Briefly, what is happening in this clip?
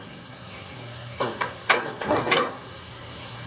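A ratchet on the sawmill's log bed being worked in quick strokes to clamp the log down.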